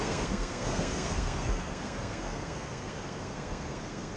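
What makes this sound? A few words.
river rapids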